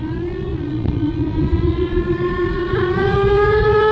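HPI Savage X's 4.6 cc nitro engine running at high revs, a buzzing, high-pitched whine. It grows steadily louder as the truck approaches, and its pitch climbs in steps as the throttle opens.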